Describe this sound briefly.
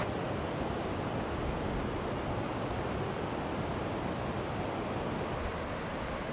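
Rushing mountain river tumbling over boulders in whitewater rapids: a steady rush of water.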